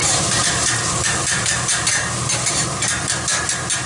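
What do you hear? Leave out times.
Two metal spatulas chopping and scraping potato on a hot flat-top griddle, with rapid, uneven clacks of steel on the griddle plate over a steady sizzle and a low hum.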